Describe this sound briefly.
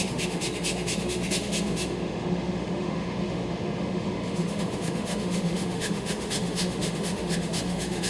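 Fresh ginger root grated on a hand grater over the pan.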